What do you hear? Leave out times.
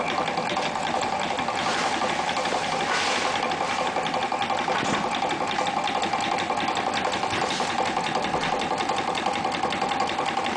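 Small model Stirling engine running steadily, its flywheel spinning fast: a fast, even mechanical rattle from the moving parts.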